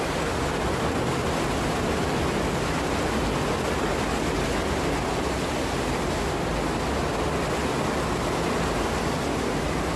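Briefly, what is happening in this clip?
Water rushing and churning through the sluices of a lock gate as the water levels are equalized: a steady, even rushing.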